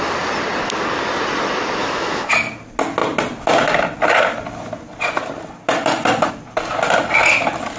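A steady rushing outdoor noise from a passenger ferry coming into harbour. About two seconds in it cuts to the irregular clicks, knocks and scrapes of a plastic toy boat being handled and pushed on a mat, with one sharp knock about a second later.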